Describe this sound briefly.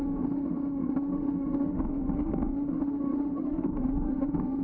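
Steady droning ride noise from a moving bike: one constant low pitch with overtones over a rushing hum, holding the same pitch and level throughout.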